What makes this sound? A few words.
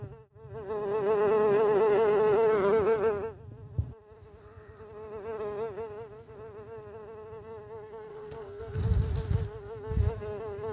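honey bee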